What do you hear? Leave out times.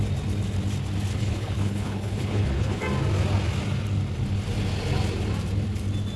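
Steady low mechanical hum with a constant noise bed behind it.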